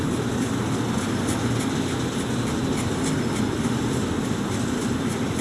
Remix Cement, Thames and Medway Canal, Gravesend, UK - Cement Works at Night
Remix Cement works ticking over, accompanied by some frogs and other wildlife, and a couple of trains.
South East England, England, United Kingdom